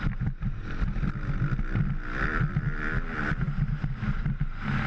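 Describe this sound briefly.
A motocross bike's engine revs hard, rising and falling in pitch through the gears as it accelerates and backs off. Heavy wind rumble on the helmet-mounted camera's microphone runs under it.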